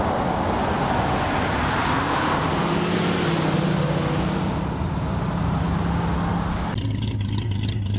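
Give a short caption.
Plymouth Barracuda V8 engine and exhaust.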